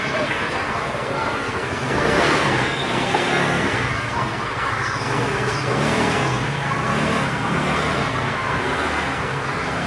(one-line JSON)
{"title": "Aly., Ln., Sec., Xingnan Rd., Zhonghe Dist. - Outside the school", "date": "2012-02-14 15:55:00", "description": "Outside the school, Traffic Sound, Many elementary school students, Sony ECM-MS907+Sony Hi-MD MZ-RH1", "latitude": "24.99", "longitude": "121.51", "altitude": "18", "timezone": "Asia/Taipei"}